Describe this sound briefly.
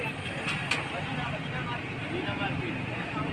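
Busy street ambience: steady road traffic running past, with voices talking in the background.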